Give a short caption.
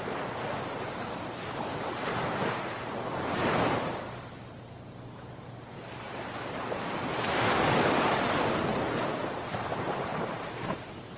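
Surf.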